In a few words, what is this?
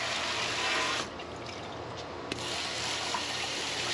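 sink sprayer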